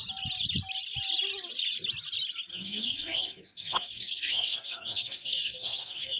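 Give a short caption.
Many small birds chirping in a dense, continuous high chorus, with occasional lower calls and a few sharp clicks underneath.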